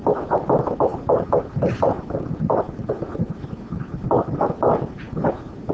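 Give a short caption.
Stylus tapping and scratching on a pen-display screen during handwriting: quick, irregular clusters of taps and scrapes.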